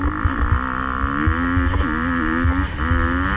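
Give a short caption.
KTM 250 SX-F single-cylinder four-stroke motocross bike engine revving up and down hard under racing throttle, with heavy wind buffeting on the microphone.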